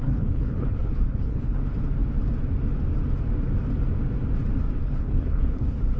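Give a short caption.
Steady low rumble of a Ram 3500 pickup truck driving at road speed, heard from inside the cab: tyre and engine noise.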